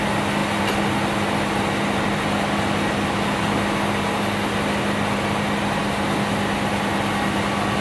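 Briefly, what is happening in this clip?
Large sawmill log bandsaw running steadily with a continuous hum, while red meranti timber is handled around it. A few short knocks stand out.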